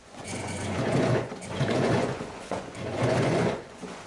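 Keller 51 sewing machine stitching a seam through slippery snow-tube fabric, running in several short bursts with brief stops in between.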